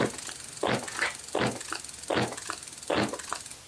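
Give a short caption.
Clicking and rattling of an old mountain bike's drivetrain worked by hand: a rusty chain running over the sprockets and derailleurs, ticking and clattering.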